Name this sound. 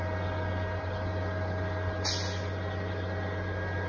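concrete pump truck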